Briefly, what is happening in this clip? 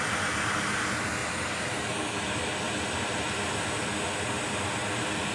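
Steady rushing hiss of air from a hot air rework station, used to reflow a flux-covered area of a MacBook logic board.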